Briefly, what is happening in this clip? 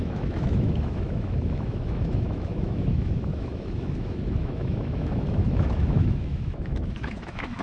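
Mountain bike riding down a rocky singletrack: wind rumbling on the microphone.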